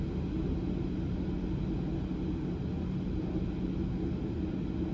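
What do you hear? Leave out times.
Passenger train running along the track, heard from inside the carriage.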